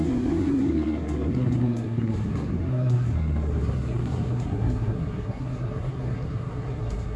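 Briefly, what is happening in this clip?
New Flyer XDE60 hybrid articulated bus heard from inside the cabin while driving: its Cummins ISL9 diesel and Allison hybrid drive give a steady low rumble.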